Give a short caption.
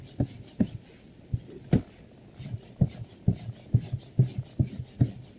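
Sharpening stone on the guide rod of a Hapstone R2 sharpener stroked back and forth across a chef knife's edge.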